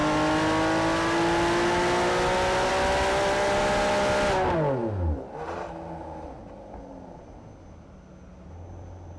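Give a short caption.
Ferrari 599 GTB's naturally aspirated V12, on its factory exhaust, running on a chassis dyno: first a series of rev rises, each cut short by a quick dip.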